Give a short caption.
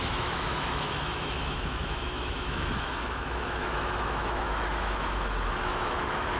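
Freight train with diesel-electric locomotives running: a steady engine drone over a low rumble.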